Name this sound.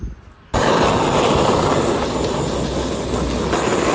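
rushing noise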